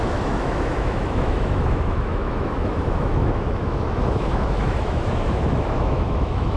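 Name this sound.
surf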